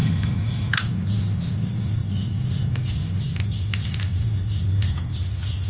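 Hard plastic toy parts clicking and tapping as they are handled and fitted together, with one sharp snap about half a second in, over a steady low rumble.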